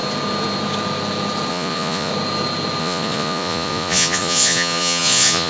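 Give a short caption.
Steady hum of a steam ironing station, with a few fixed tones held throughout.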